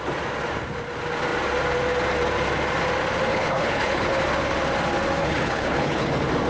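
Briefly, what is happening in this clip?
Small two-foot-gauge industrial locomotive's engine running.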